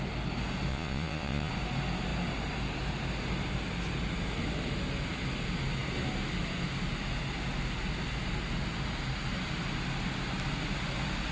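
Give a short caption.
Steady low drone of a large car ferry's machinery, heard on the open top deck near the funnel.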